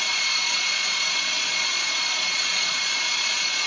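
Air-driven and suction dental equipment giving a steady hiss with a thin, high whine during sonically activated root canal irrigation.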